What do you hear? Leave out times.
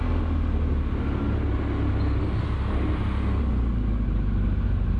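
BMW R1200 GS Adventure's boxer-twin engine running steadily as the motorcycle is ridden, a constant low rumble under wind and road noise on the bike-mounted camera.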